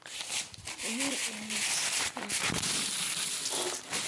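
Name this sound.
phone handling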